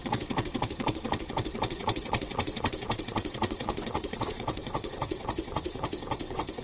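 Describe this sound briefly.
Homemade Coke-can Stirling engine running, its moving parts making a rapid, even mechanical clatter.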